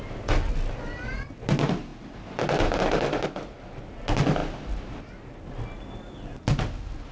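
Aerial fireworks shells bursting in an irregular series of sharp bangs. Each bang trails off into a rumble, and there is a rapid cluster of reports about two to three seconds in.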